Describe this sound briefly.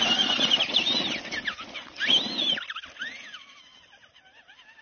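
Traxxas Rustler XL-5 RC truck's brushed electric motor whining in several bursts of throttle, the pitch rising and falling as it speeds up and slows, with the tyres churning on loose gravel.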